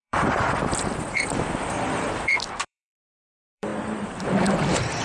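Two short snippets of street background noise with scattered clicks and knocks, each broken off abruptly into dead silence by edit cuts.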